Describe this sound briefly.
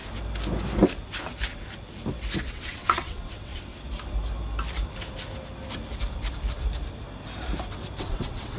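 Paintbrush working polish into carved wood: faint, scratchy bristle strokes and dabs, with scattered light taps of the brush against the carving.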